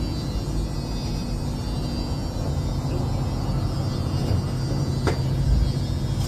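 Low steady electrical hum, with one short squeak a little past halfway and a few light ticks near the end.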